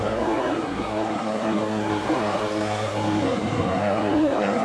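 OV-10B Bronco's twin turboprop engines and propellers running as the aircraft flies past: a steady hum of several tones that shifts slightly in pitch about three seconds in.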